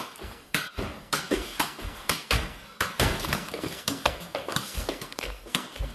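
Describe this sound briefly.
A soccer ball being juggled and kicked with bare feet.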